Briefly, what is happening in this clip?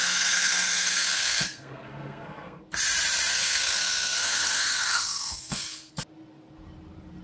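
CNC spindle tool change.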